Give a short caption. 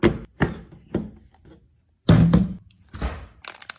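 Kitchen food-prep handling sounds: an uneven string of clicks, knocks and crackling as dishes, a glass, a plastic food container and food are handled, with short pauses between.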